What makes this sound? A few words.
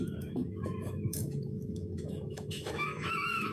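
rooster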